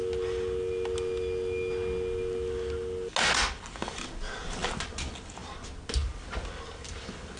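Telephone dial tone, a steady two-note hum, for about three and a half seconds, cut off by a loud clack as the handset is hung up; a few faint knocks and rustles follow.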